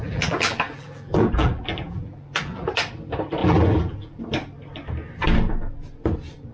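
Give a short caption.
Irregular knocks, clicks and clatter from a plastic water bottle, a wine glass and other small things being handled and set down on a kitchen counter.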